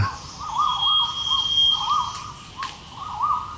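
A bird calling in a steady string of short, low, rising-and-falling whistled notes. About half a second in, a thin high whistle is held for about a second and a half.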